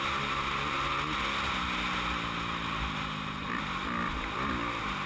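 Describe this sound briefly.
Dirt bike engine running on a trail, its pitch rising and falling again and again as it is revved and eased off, with steady wind rush on the microphone and a few sharp knocks.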